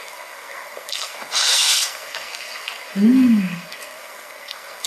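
A mouthful of spaghetti slurped up with a short, loud rush of air about two seconds in. A closed-mouth 'mm' hum that rises and falls follows while she chews, with a few faint clicks around it.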